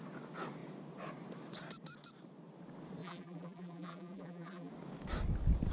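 Four quick, shrill pips on a gundog whistle about one and a half seconds in, the usual multiple-pip recall signal to a spaniel. Underneath, a faint, regular swish of footsteps through dry tussock grass, and a low rumble of wind or handling noise near the end.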